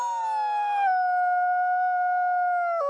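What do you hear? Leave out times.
Gray wolf howling close by: about four long, loud howls with short breaths between them.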